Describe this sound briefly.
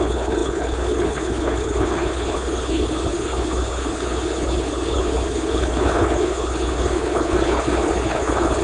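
Borewell drilling rig running steadily under load: a deep engine drone under a broad rattling hiss as the drill bores and blows rock chips and water out of the hole.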